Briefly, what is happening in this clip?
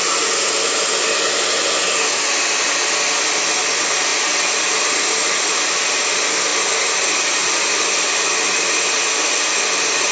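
Handheld hair dryer blowing steadily, aimed at a canvas to dry wet acrylic paint.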